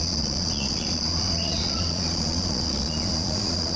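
Steady high-pitched insect chirring, with a few faint short bird-like chirps over it.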